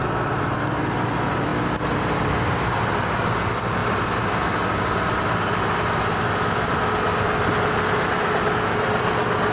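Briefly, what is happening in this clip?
New Holland 1530 combine harvester running steadily while harvesting: its engine together with the rattle of the cutting and threshing machinery.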